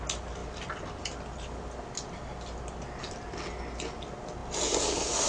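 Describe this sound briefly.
Person eating instant ramen noodles with chopsticks: scattered small clicks and mouth sounds.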